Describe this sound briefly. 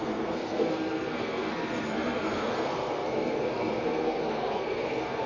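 Steady rushing noise from a motion-simulator ride's film soundtrack, holding an even level throughout.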